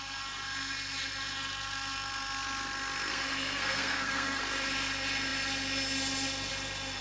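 Banshee 850 RC helicopter's rotor head and motor whining steadily as it hovers low and settles onto the grass; near the end the pitch starts to fall as the rotor spins down after landing.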